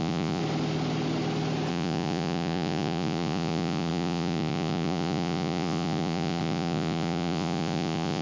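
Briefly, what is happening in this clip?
The towing boat's engine running steadily at cruising speed, a constant drone, over the rush of the churning wake.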